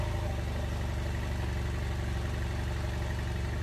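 BMW F800GS motorcycle's parallel-twin engine idling steadily, seconds after a cold start on the second attempt after months of winter lay-up.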